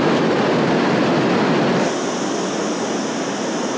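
Steady rushing of river water flowing through a deep gorge. A little under two seconds in it turns slightly quieter and thinner, with more high hiss.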